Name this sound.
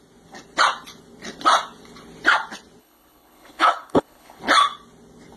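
dog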